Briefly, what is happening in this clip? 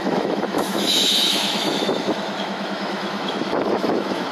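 Double-stack intermodal freight train rolling past.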